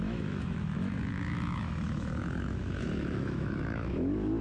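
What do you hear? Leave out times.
Motocross dirt bike engine heard up close from the bike as it is ridden hard, its pitch sweeping up and dropping back again and again as the rider works the throttle.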